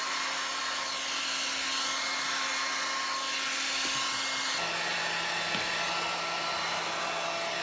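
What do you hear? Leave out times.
Makita electric heat gun running steadily, blowing hot air onto thick paint-protection film to shrink and form it onto a windscreen.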